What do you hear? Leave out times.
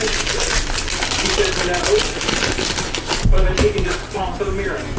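Plastic shrink-wrap crinkling and tearing in irregular bursts as a sealed box of trading cards is unwrapped and opened by hand.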